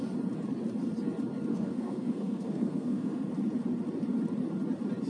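Steady cabin noise of an Airbus A320 in flight, heard from a window seat: an even, low drone of engines and airflow that does not change.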